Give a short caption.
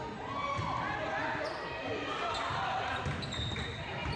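Basketball game in a gymnasium: a basketball bouncing on the hardwood floor as players dribble, under indistinct calls and shouts from players and spectators.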